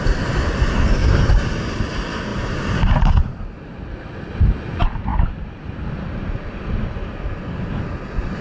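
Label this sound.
surf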